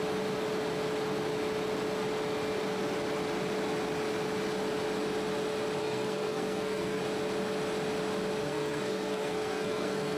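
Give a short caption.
HDPE pipe extrusion line machinery running: a steady, loud mechanical noise with a constant tone in it.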